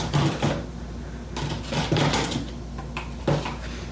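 Three short bursts of scraping, rustling handling noise: one at the start, a longer one about two seconds in, and a brief one near the end.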